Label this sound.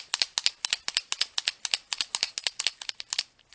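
pen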